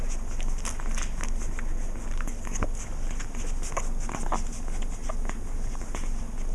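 Three-week-old Cairn terrier puppies suckling at their mother: scattered small wet clicks and smacks, irregular and close together, over a steady low hum.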